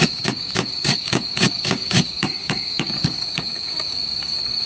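Kitchen knife mincing green onion on a cutting board: quick, even chopping knocks, about four a second, that stop about three and a half seconds in. A steady insect trill runs behind.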